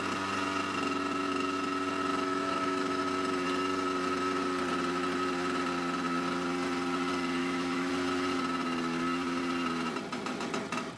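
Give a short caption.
Small engine of a radio-controlled Cessna 182 model airplane running cold, just after starting.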